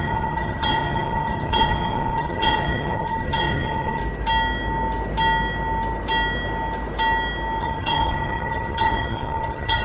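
Commuter train's warning bell ringing steadily at about one strike a second as the train rolls into the station, over the low rumble of the train; the ringing stops near the end.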